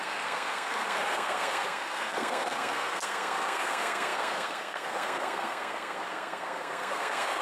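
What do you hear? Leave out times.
Sea waves washing against a stone shore.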